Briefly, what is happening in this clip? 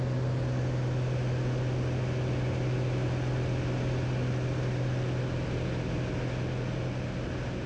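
Single-engine light aircraft's piston engine and propeller droning steadily in the climb, a strong low hum under a wash of wind and engine noise.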